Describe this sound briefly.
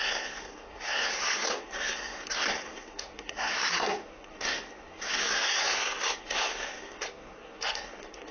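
Small mini 4x4 RC car driving in short stop-start bursts, its little electric motor and gears running in spurts.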